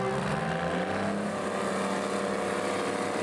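Vintage farm tractor engines running at low speed as they pass, a steady low drone. A short horn note sounds right at the start.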